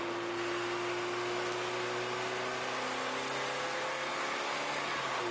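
Lotus Elise Sport 160's Rover K-series four-cylinder heard from inside the cabin, pulling steadily with its pitch slowly rising, then an upshift about five seconds in drops the pitch before it climbs again. The car is being short-shifted on a wet track, with a steady hiss of tyre spray underneath.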